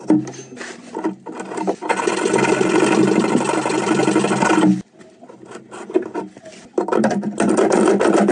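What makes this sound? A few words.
hand tools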